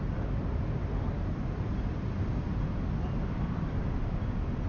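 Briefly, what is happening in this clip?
City street ambience: steady traffic noise along a busy road, a continuous low rumble with no sudden events.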